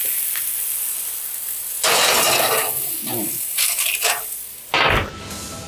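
Cast iron pan of king oyster mushrooms sizzling in butter and oil, with a metal clatter about one and a half seconds in as the pan goes into the oven. A deep knock about four and a half seconds in as the oven door shuts, after which the sizzle fades away.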